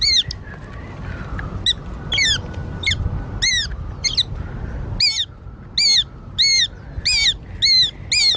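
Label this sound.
shikra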